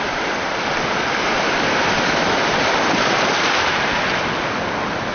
Waves breaking / Olas rompiendo